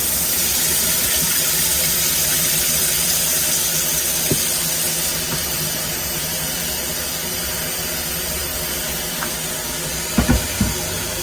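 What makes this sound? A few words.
water tap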